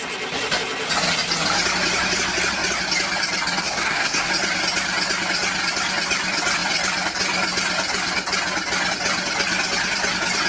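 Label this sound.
boat engine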